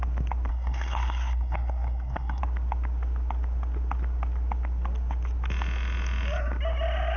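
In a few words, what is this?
horse hooves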